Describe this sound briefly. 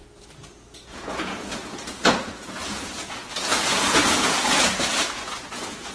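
A faint steady hum.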